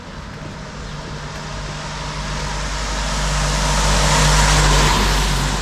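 A motor vehicle driving past on a wet village street. Its engine hum and tyre hiss grow steadily louder, peak about five seconds in, then quickly fall away.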